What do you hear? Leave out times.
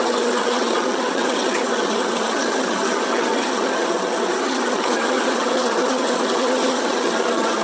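Saskatraz honey bees buzzing in an open Layens hive, a steady hum.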